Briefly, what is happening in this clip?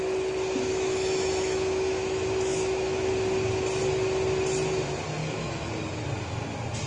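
Electrical wires being pulled through metal ceiling framing, rubbing and scraping against it in a continuous rasp broken by sharper scrapes.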